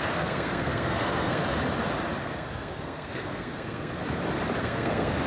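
Ocean surf breaking and washing up the beach, swelling twice, with wind buffeting the microphone.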